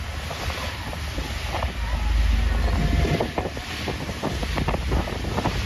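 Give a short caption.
Wind buffeting the microphone, with road noise, from a moving vehicle.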